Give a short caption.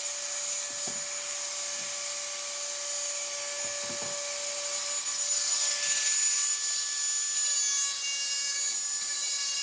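Dremel 4000 rotary tool running at high speed with a grinding bit held against a steel garden tool's edge to sharpen it. It makes a steady high whine over a scraping grind.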